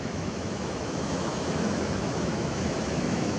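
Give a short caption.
Surf washing onto a sandy beach.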